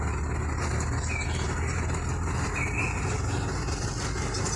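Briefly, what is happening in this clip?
Steady engine and road rumble of a vehicle driving in city traffic, heard from inside its cabin.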